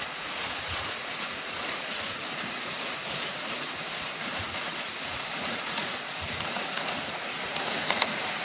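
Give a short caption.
HO scale model trains rolling on KATO Unitrack sectional track over a plastic viaduct: a fast, dense clatter of wheels clicking over the rails and joints.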